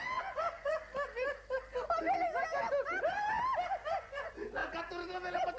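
Men laughing: snickering and chuckling in a run of voiced bursts, with some words mixed in.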